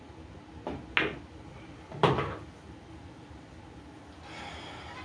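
Pool shot on a Brunswick Gold Crown III: the cue tip strikes the cue ball, and a moment later the cue ball clicks into the 8-ball. About a second later comes the loudest sound, a heavy thud with a short low rumble as the 8-ball drops into a pocket. A single sharp click near the end.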